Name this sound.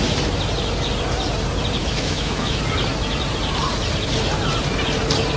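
outdoor ambience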